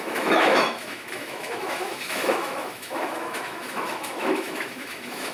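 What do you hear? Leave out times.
Three-week-old puppies whimpering and giving short squeaky yips, many separate small calls scattered throughout.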